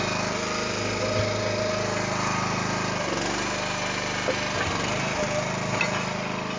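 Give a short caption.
Split-Fire 3490 log splitter's small gas engine running steadily while splitting firewood, with a few sharp cracks and knocks of wood.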